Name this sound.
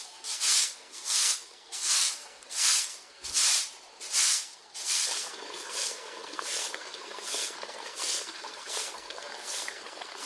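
broom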